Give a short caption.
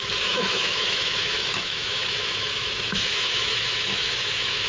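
Raw chicken drumsticks sizzling as they are laid into hot oil with sautéing onion and garlic in the steel inner pot of an electric pressure cooker on its sauté setting.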